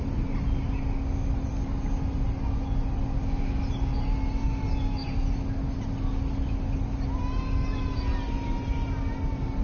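Outdoor park ambience: a steady low rumble with a constant high insect drone, faint scattered bird chirps, and two long thin whistles, one near the middle and one near the end.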